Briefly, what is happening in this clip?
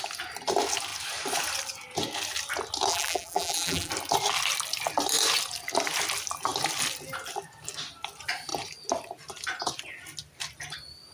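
A hand mixing chopped onions and tomatoes into meat pieces in a plastic bowl, with soft, irregular squelches and clicks.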